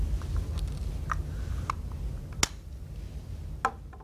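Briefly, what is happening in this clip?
Small plastic clicks and taps of a HandiHaler inhaler being handled and opened in the hands, scattered irregularly over a low steady room hum.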